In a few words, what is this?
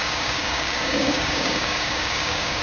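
background hiss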